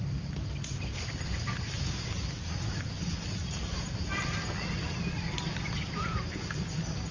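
Outdoor ambience among trees: a steady low rumble with scattered faint rustles and clicks, and two brief high chirping calls, about four and six seconds in.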